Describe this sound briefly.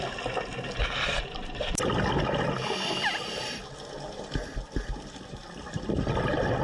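Scuba diver breathing through a regulator underwater.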